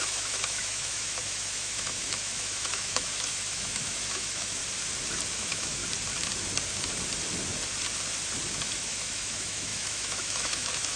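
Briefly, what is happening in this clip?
Steady heavy rain hissing down, with scattered drop ticks, over a steady low hum. A few brief low rumbles come through.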